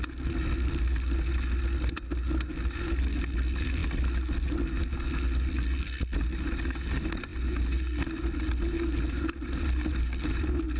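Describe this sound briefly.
Mountain bike riding fast over a dirt forest trail, heard through wind rumble on the camera's microphone: a steady, loud mix of buffeting wind, tyre noise and the bike's rattling.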